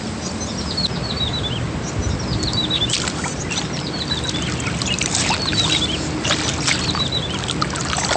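Water splashing and dripping as hands work a fishing net and a mesh bag of fish in waist-deep river water, with short sharp splashes coming thicker from about halfway through. A bird calls all the while in short, repeated, falling chirps.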